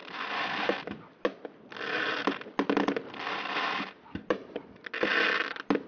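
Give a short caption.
Fireworks shells bursting, sharp bangs at uneven intervals.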